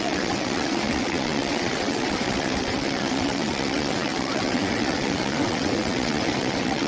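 Steady rush of white water tumbling over a broad rocky river cascade.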